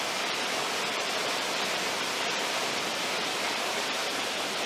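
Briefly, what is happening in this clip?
Curtis Falls, a waterfall pouring into its rock pool, making a constant, even rush of falling water.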